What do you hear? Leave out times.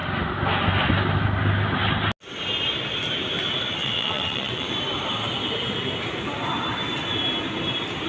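Street traffic heard from a moving auto-rickshaw, a steady rumble and road noise.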